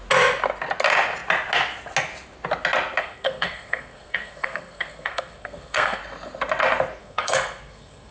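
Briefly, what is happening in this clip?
Small rusty steel parts of a manual coffee grinder's top mechanism (acorn nut, crank bar, slotted nut, spring) clicking, scraping and clinking as they are unscrewed and handled by hand.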